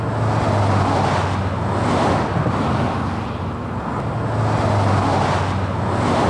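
Road traffic: several vehicles passing one after another, about four swells of tyre and engine noise that rise and fade.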